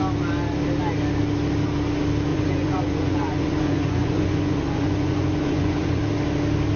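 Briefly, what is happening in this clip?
A boat engine running steadily: a constant low drone with a steady hum that holds the same pitch and level throughout.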